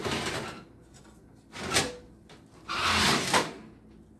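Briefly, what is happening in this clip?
Metal trays and wire racks of a Ninja Foodi XL Pro air fryer oven being slid in and out of the oven and handled, a series of scraping clatters and knocks with short pauses between.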